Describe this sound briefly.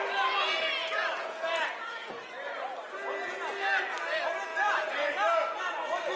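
Many overlapping voices of a small crowd of fight spectators shouting and calling out, with no single voice standing clear. Several drawn-out shouts rise above the chatter.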